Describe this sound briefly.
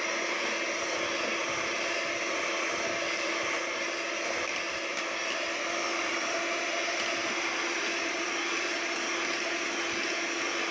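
Handheld electric mixer running steadily, its beaters whipping cream mixed with condensed and evaporated milk: a constant motor hum with one steady whine.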